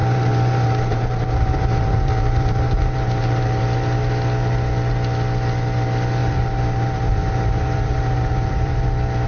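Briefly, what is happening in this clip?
Outboard motor running steadily at cruising speed, driving an inflatable boat across the river, with water rushing past the hull.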